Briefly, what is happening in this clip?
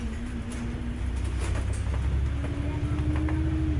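Bus engine and drivetrain heard from inside the moving bus.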